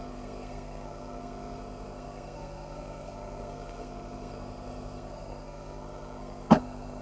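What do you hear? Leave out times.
Maddox 12-volt portable tire-inflator compressor running steadily as it pumps up a tire, an even hum.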